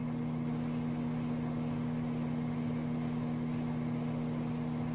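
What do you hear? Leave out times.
Microwave oven running: a steady hum that does not change.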